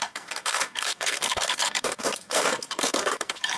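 Metal hair clips clicking and clattering as they are dropped into the compartments of a clear plastic drawer organiser, with many quick, irregular clicks.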